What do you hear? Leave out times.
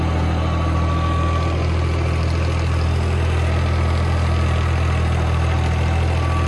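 Tractor diesel engine running steadily at a constant speed, with a faint high whine that comes and goes.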